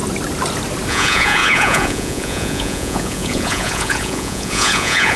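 Water lapping against the hull of a small boat, with two short louder rushes of water sound, one about one and a half seconds in and one near the end.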